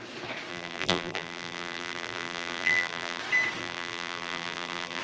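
Two short high beeps from an electric range's touch controls as the burner setting is changed, over a steady hiss, with a single knock about half a second in.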